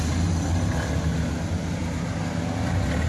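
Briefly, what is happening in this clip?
Old Miniarta medium bus's engine running with a steady low drone, smoky exhaust puffing from the tailpipe.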